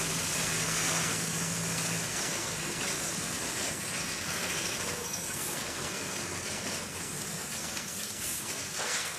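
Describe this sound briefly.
Mercedes-Benz OM-924 LA four-cylinder inline diesel of an OF-1722M bus running under way, heard aboard the bus.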